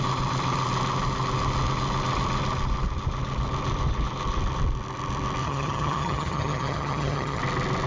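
A New Holland TC30 compact tractor's diesel engine idling steadily while the hydraulic front loader raises its arms and bucket at idle speed.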